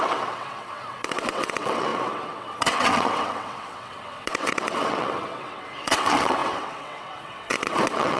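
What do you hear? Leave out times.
Firework display heard from close to the launch racks: dense, continuous crackling and bangs of fireworks firing and bursting.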